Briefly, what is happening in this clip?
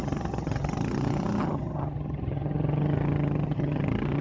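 Minibike engine revving up and easing off again and again while riding.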